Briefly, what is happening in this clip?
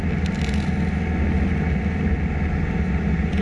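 Piper PA-28 Cherokee's piston engine and propeller droning steadily in flight, heard inside the cabin.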